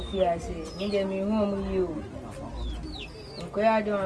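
A person talking, with several short, high, falling bird calls behind the voice.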